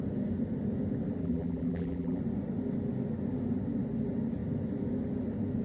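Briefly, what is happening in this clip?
A steady low machine hum with a few constant tones in it, unchanging throughout.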